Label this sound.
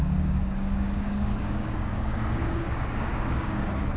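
car engine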